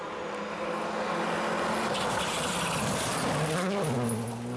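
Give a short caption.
Rally cars passing one after another at full throttle, about four in turn. Each engine climbs in pitch and drops sharply as the driver shifts or lifts, and each pass breaks off abruptly.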